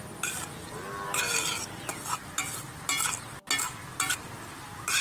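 A metal spoon stirring minced pork and chili flakes in a stainless steel bowl, scraping and clinking against the bowl about half a dozen times at irregular intervals.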